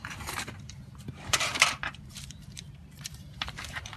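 Irregular clicks, clinks and rustling of hands and hardware being handled, such as lug nuts and gloves, while a wheel is refitted. The loudest burst comes about one and a half seconds in, over a steady low background hum.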